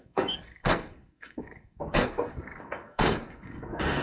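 A run of heavy metal knocks and clunks as tools and steel parts are worked at a truck's swing arm mount, the three loudest about a second apart. About four seconds in, a steady rushing noise starts.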